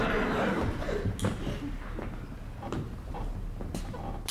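Audience laughter dying away, then scattered footsteps on a stage as performers exit, and one sharp loud knock near the end.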